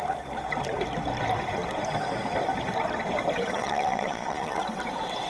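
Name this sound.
scuba bubbles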